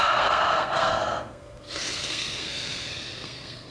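A woman breathing deeply and audibly: two long breaths, each fading away, with a short pause between them about one and a half seconds in.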